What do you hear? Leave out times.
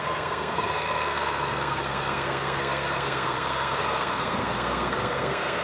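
Kubota M6040SU tractor's diesel engine running steadily under load while its rear rotary tiller churns wet paddy mud.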